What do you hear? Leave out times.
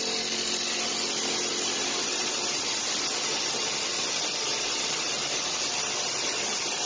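CNC milling machine cutting a rotary-engine side housing.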